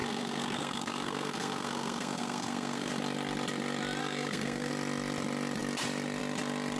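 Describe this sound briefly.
Motorcycle engine of a SYM-powered moto araro running loud and steady through a replacement aftermarket exhaust muffler.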